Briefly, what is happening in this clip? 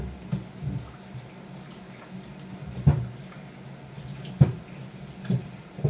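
Kitchen tap running steadily into a stainless-steel sink while peeled potatoes are rinsed under it, with about ten short knocks and clunks as they are handled and set down.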